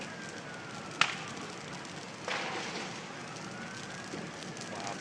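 A burning van's fire crackling steadily, with one sharp pop about a second in and a brief louder rush of crackling around halfway. A faint siren wails slowly up and down behind it.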